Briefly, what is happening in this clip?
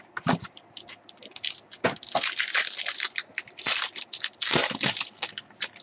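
Plastic wrapping on a trading-card box being torn open and crumpled by hand.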